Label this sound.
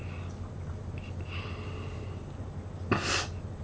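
nose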